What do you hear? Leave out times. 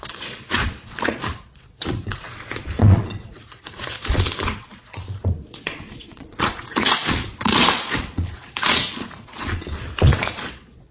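Slime being squeezed, pressed and stretched by hand: irregular wet squelches and sticky pops with low thumps, and a denser run of sharp crackling clicks in the later part.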